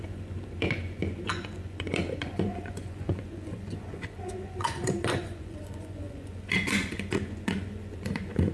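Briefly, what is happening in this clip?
Chunky plastic toy building blocks handled and snapped together by hand to build a toy train.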